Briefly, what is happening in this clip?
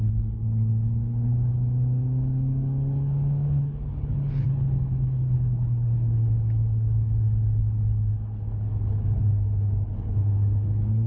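2016 Volkswagen Polo GTI's turbocharged four-cylinder engine heard from inside the cabin while being driven hard on track: the revs climb and fall back several times.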